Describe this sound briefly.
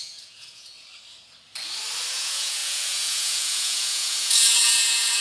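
Electric angle grinder grinding steel.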